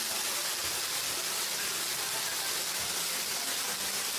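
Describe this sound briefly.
Hose spraying a steady jet of water over a vehicle, making a continuous rain-like hiss.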